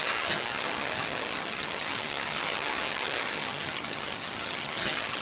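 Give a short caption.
Small waves lapping and washing against the rocks at the water's edge, with wind buffeting the microphone in low thumps.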